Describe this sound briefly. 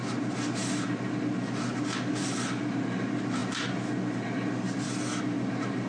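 Knife cutting an onion: irregular short, crisp cutting strokes.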